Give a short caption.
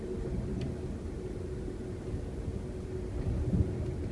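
Steady low rumble of a moving Amtrak Superliner passenger train heard from inside the car.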